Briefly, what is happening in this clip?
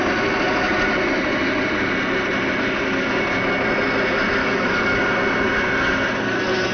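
Electric motor of a Ridgid power tool running with a steady high whine.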